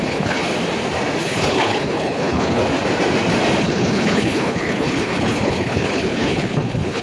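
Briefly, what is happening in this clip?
Freight cars of a New York, Susquehanna & Western train (tank cars and hoppers) rolling past at speed: a steady rumble of steel wheels on rail, clicking over the rail joints.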